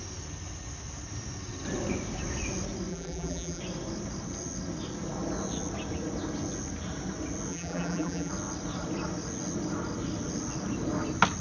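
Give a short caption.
Insects chirring steadily and high-pitched, with scattered short chirps and a few sharp clicks.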